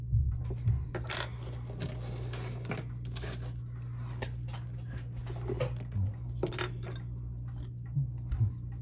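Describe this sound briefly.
Light metallic clicks and clinks as a Seiko 6139 chronograph on its steel link bracelet is handled on a bench mat with tweezers and fingers.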